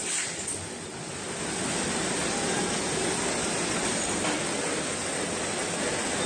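An automatic horizontal packing line for mooncakes in trays running steadily: its conveyor and wrapping machine make a continuous mechanical noise, with a couple of faint clicks.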